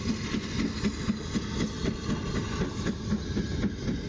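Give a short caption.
Steam locomotive running along rails.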